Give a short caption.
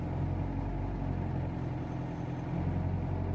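Mercedes-Benz 608 diesel engine running, heard from inside the cab.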